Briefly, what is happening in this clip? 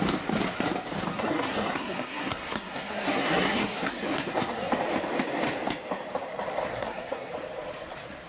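A train passing close by. It grows louder, its sound drops in pitch as it goes past.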